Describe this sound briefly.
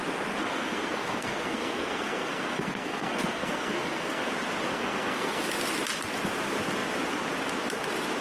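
Stream rushing steadily over rocks, with a few brief sharp sounds on top of it.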